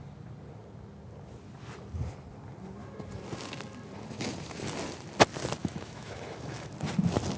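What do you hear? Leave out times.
Rustling and crinkling handling noise.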